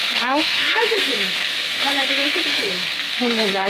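Food pieces frying in hot oil in a metal wok over a wood fire, a steady sizzle as they are stirred. Short bits of a voice sound over it, loudest about half a second in and near the end.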